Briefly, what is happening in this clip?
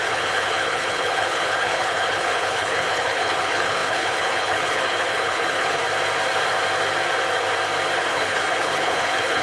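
Metal lathe running steadily with a gear whine of several steady tones, its tool taking a light turning cut along the outside of a metal arbour to skim off the mill scale.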